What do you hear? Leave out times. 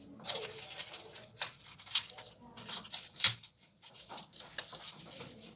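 Clinks and knocks of metal kitchenware, an aluminium pressure cooker and a steel plate being handled on a stove.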